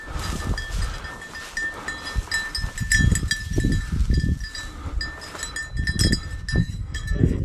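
A small bell on a bird dog's collar jingling on and off as the dog works the cover, over the rustle and thuds of someone walking through tall dry grass.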